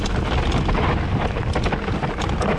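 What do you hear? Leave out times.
Wind buffeting the microphone as a mountain bike rolls downhill over a rocky gravel trail, the tyres crunching on stones, with many short clicks and rattles from the bike.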